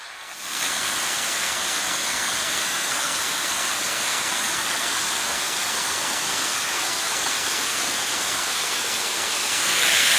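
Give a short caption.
Alpine mountain stream rushing over rocks, a steady roar of water.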